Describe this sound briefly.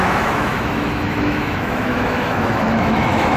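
Road traffic.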